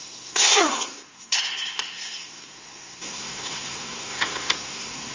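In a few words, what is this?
impact wrench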